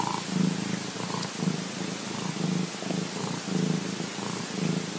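Domestic cat purring softly, a low rumble that swells and fades in a steady rhythm with each breath in and out.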